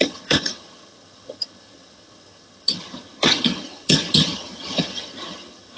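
Sharp key clicks from buttons being pressed one at a time, about ten in all. Two come near the start, then after a pause of about two seconds the rest follow in small groups.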